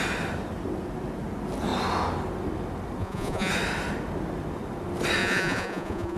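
A man's forceful exhalations under exertion, five in all, evenly spaced about every second and three quarters, in time with the repetitions of his exercise.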